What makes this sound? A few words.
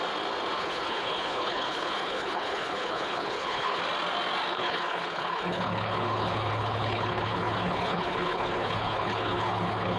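boring mill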